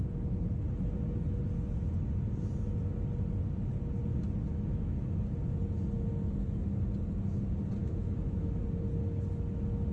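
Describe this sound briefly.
Steady cabin noise inside an Airbus A318 airliner on its descent: a deep rush of airflow with a steady hum from the turbofan engines.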